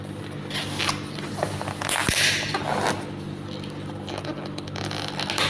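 Thin clear plastic takeaway lid being handled and pried open: crackling and clicking, with one sharp snap about one and a half seconds in and a few more clicks near the end as it comes off.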